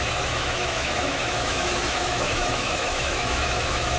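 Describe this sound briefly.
Single-disc rotary floor buffer running steadily on a hardwood floor: a constant motor hum under an even rushing noise from the spinning pad.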